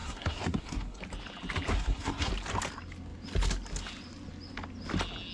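Pond water splashing and sloshing, with irregular sudden knocks and splashes over a low rumble.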